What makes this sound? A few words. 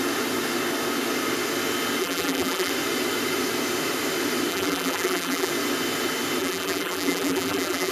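stand mixer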